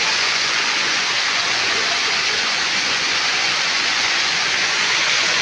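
Kintampo waterfall pouring over rocks: a loud, steady rush of falling water.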